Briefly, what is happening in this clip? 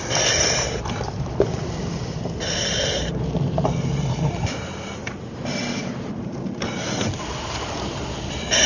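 Breathing through a Dräger self-contained breathing apparatus.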